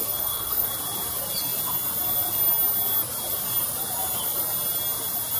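Steady high-pitched insect drone, crickets or cicadas, forming an even hiss with a thin constant whine, and faint scattered chirps under it.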